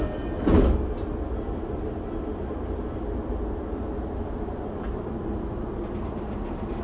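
Electric commuter train's sliding passenger doors closing, shutting with a thud about half a second in, then the steady hum and rumble inside the stopped car.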